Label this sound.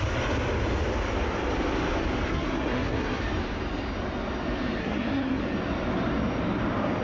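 jet airliner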